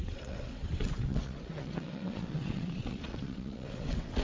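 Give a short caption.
Mountain bike rolling over a dirt trail: a steady low rumble from the tyres and wind on the microphone, with frequent sharp clicks and rattles from the bike.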